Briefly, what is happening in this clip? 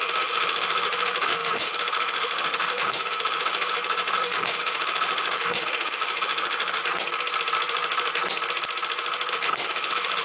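Homemade model six-cycle hit-and-miss gas engine with a flyball governor running.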